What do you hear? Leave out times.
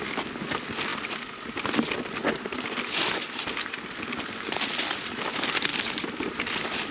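Mountain bike moving along a bush trail: a steady, dense rustle and crackle of tyres on dirt and twigs, with undergrowth brushing past and irregular clicks and rattles throughout.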